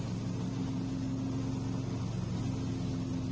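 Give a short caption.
Riding lawn mower engine running steadily at working speed while it mows.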